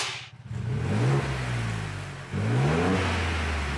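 A power tool whirs briefly and stops about half a second in; then the Ford Bronco's 2.7-litre twin-turbo V6 is revved twice, its pitch rising and falling with each blip, through a Magnaflow muffler with only an end cap and the J-pipe removed. The exhaust note is a low rumble.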